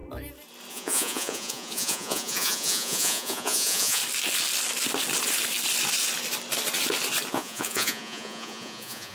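Plastic mailer wrapping crinkling and tearing as a parcel is unwrapped by hand, then scissors cutting through packing tape on a cardboard box, with a few sharp clicks among the rustling.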